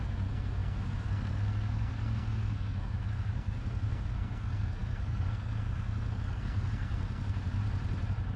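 Motorcycle engine idling steadily at a standstill, a low even drone.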